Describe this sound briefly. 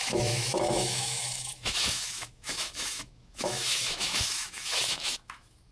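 Electric reciprocating power scraper (Biax type) running with its blade scraping the metal gib of a Bridgeport mill in a steady, pulsing rhythm of strokes, taking down high spots to bring the surface flat.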